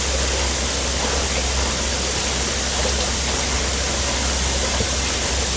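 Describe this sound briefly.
Steady hiss of water running from a wall pipe into a plastic tub.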